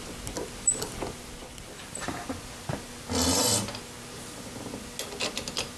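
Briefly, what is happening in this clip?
Metal parts and tools knocking and clinking as they are handled.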